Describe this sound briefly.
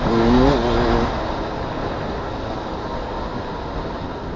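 Enduro dirt-bike engine heard on board while riding a dirt track.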